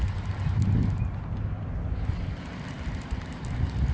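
Wind rumbling on the microphone, with faint quick ticking from a baitcasting reel being wound in.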